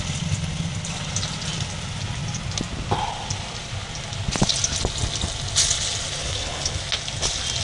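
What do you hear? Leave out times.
Hot oil sizzling in a steel wok as small lumps of masoor dal and gandhal-leaf fritter batter are dropped in.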